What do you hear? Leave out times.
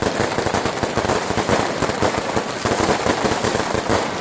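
A fireworks display: aerial shells bursting and firecrackers going off in a continuous, dense crackle of rapid pops and bangs that never lets up.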